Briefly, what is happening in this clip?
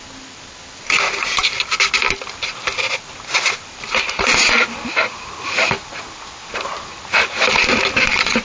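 Handling noise from a webcam being carried and moved about.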